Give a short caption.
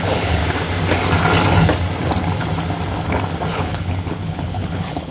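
About a glass of water poured into a hot pot of chicken and chickpea curry, a steady watery rush.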